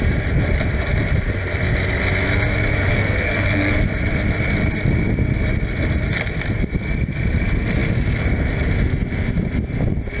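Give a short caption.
Suzuki GSF600 Bandit's inline-four engine running steadily while the bike is ridden at road speed, with wind rushing over the microphone.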